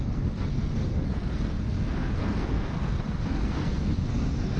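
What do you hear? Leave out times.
Loud, steady wind buffeting the microphone, a continuous low rumble and rush with no breaks.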